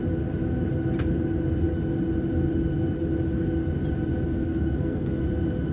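Jet airliner engines heard from inside the cabin: a steady loud drone with a constant hum and a fainter high whine above it.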